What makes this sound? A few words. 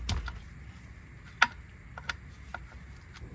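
ratchet wrench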